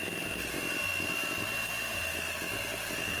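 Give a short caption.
250 W electric hand mixer running steadily with a high motor whine, its beaters whipping a cream and condensed-milk mixture.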